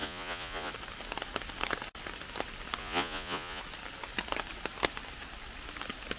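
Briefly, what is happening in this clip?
Steady heavy rain, with big drops tapping irregularly and densely on a clear plastic umbrella held overhead.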